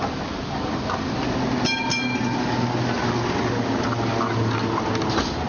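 Vintage Vienna tram and its trailer car passing close by: a steady low motor hum with the rumble and clatter of steel wheels on the rails. A short, high ringing tone sounds about one and a half seconds in.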